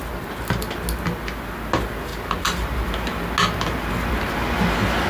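Scattered light clicks and taps of small plastic parts and a screwdriver being handled inside the opened plastic base of an electric citrus juicer; the sharpest click comes a little under three and a half seconds in.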